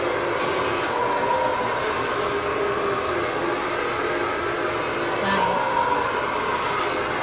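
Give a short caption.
Electric hair clippers fitted with a guard, running with a steady hum as they cut through long hair.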